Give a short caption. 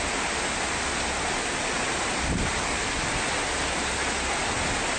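Heavy storm rain falling steadily, a dense even hiss.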